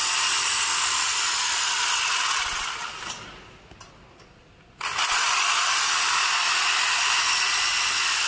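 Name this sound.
jigsaw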